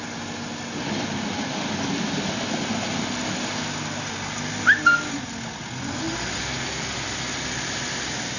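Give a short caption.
JCB backhoe loader's diesel engine running under work, its pitch rising and falling.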